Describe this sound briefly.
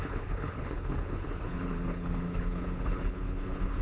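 Triumph Speed Triple's three-cylinder engine on the move, its pitch climbing in several slow rises that break off at the gear changes, under a loud, steady rush of wind.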